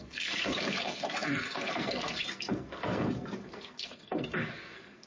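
Evapo-Rust solution streaming and splashing off a cast-iron Bridgeport rotary table base as it is lifted out of a barrel bath, then trickling and dripping away, dying down about three and a half seconds in.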